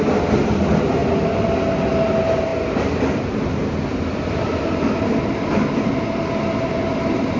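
Tokyo Metro Namboku Line subway train running at speed through a tunnel, heard from inside the car: a steady rumble of wheels on rails, with a faint steady whine that comes and goes.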